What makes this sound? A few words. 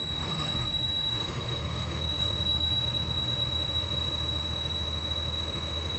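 diesel engine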